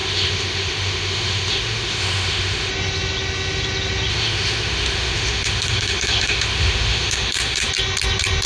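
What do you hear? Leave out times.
Fidget cube buttons and switches clicked by fingers.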